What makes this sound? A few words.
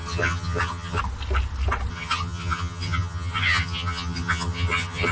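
puppy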